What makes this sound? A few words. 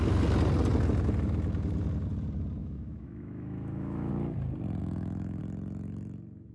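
motorcycle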